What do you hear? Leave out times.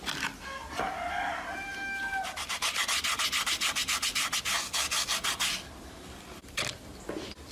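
Scattered small clicks, taps and scraping as a screwdriver and fingers work screws out of a laptop's case.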